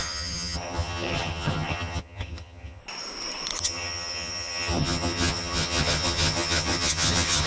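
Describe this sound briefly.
Night chorus of insects and frogs in a tropical jungle, with a steady high-pitched trill that breaks off and comes back, over close rustling and knocks of camp gear being handled.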